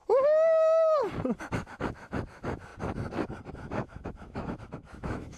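A person gives one loud, held whoop lasting about a second, its pitch rising then dropping. Then come quick, irregular crunching steps of running down a snow slope, with heavy panting breaths.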